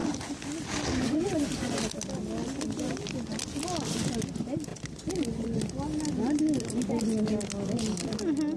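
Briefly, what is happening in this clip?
Indistinct voices of people talking, with crinkling and rustling of handling close to the microphone.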